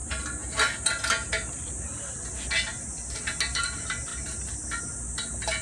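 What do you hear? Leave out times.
Scattered light metal clicks and clinks as galvanized chain link fence hardware (band clamp, tension bar and bolt) is handled and slid along a steel fence post against the wire mesh, over a steady high-pitched hiss.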